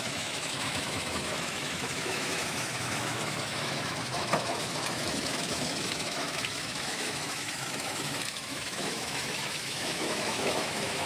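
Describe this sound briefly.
Car-wash foam lance spraying snow foam onto a car's bodywork.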